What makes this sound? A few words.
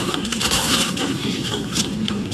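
water splashing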